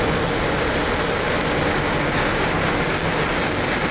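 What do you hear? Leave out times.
Long March 2C rocket's four-engine first stage firing at liftoff: a loud, steady, dense rushing roar with a deep rumble underneath that holds without a break.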